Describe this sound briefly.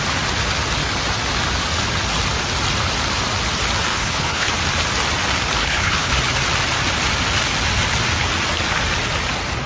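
Many fountain jets spraying and splashing into a shallow pool, giving a steady rushing hiss of falling water with a low rumble underneath.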